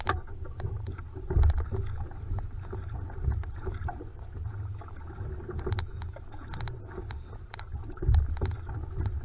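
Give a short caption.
Va'a outrigger canoe being paddled: water splashing and rushing with each stroke, with many sharp knocks and a strong low rumble that swells and fades throughout.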